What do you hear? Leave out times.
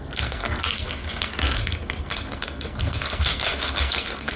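Foil seasoning sachet crinkling in the fingers as it is shaken and squeezed over a dry instant-noodle block, with a rapid, uneven run of small ticks and rustles as the powder and packet edge hit the noodles.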